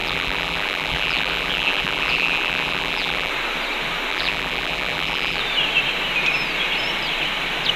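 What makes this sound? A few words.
birds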